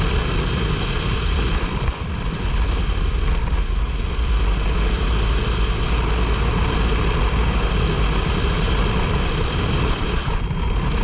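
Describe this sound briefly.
Turbocharged side-by-side UTV driving at speed on a dirt road: a steady engine drone mixed with wind and tyre noise, dipping briefly a few times.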